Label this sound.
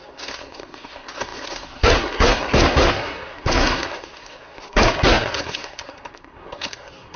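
gunfire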